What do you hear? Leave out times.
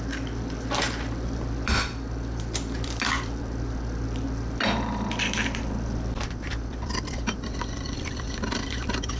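Eggs being cracked into a glass pie plate and beaten with a wire whisk.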